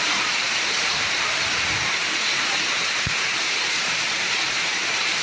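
Hail and heavy rain pelting a concrete pavement during a hailstorm: a steady, dense hiss of falling hailstones and water that stops abruptly just before the end.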